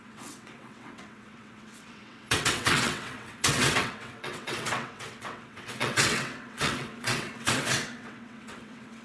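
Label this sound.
kitchenware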